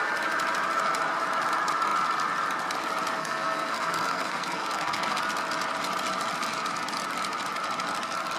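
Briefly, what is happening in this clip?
HO-scale model freight cars rolling past on metal track, their wheels clicking over the rail joints, over a steady whining hum from the train.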